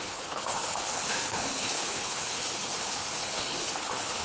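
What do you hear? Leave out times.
Floured squid rings deep-frying in a pan of hot oil, a steady sizzle, with a few light clicks of metal tongs as the rings are lifted out.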